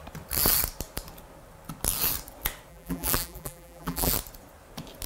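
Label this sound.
tape runner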